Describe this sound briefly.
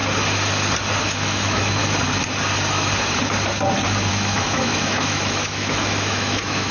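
Automatic assembly machine for plastic medical connectors and caps running: a steady hum under a constant clatter of small plastic parts and irregular clicks and clacks of the assembly mechanisms.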